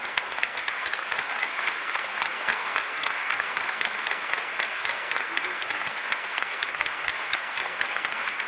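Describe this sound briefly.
Audience applauding.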